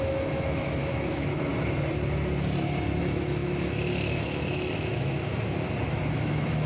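A steady low mechanical rumble with a hum in it, like a motor running.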